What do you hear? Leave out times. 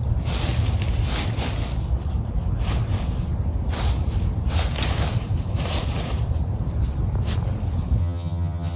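A steady, unbroken high-pitched insect chorus of summer woodland, with short scattered rustles of hens scratching and stepping in dry leaf litter.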